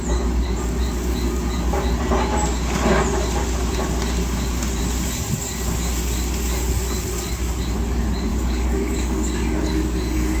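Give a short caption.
Backyard ambience: a steady, rapidly repeating high chirp like an insect's.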